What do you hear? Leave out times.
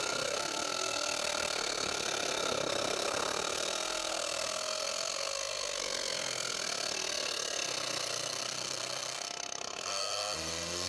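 Laser engraver marking the metal of an AR-15 lower receiver: a loud, steady hiss with tones that sweep up and down as the beam scans.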